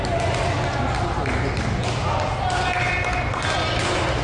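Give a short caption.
A badminton match in a large sports hall.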